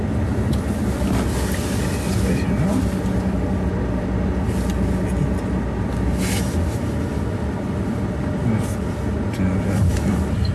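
A car being driven: steady engine and road noise as a low hum, with a couple of thumps near the end.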